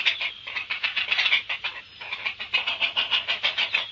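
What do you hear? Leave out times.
Great blue heron chicks giving their rapid, clacking begging calls at feeding time.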